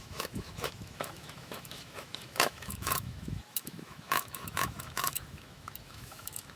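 A large chitol fish (clown knifefish) being sliced lengthwise on an upright boti blade: irregular crackling clicks as the blade cuts through skin, flesh and small bones.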